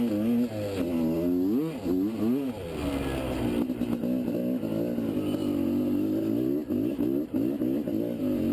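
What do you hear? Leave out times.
Honda CR500R's single-cylinder two-stroke engine, ridden hard, its revs rising and falling over and over as the throttle is worked.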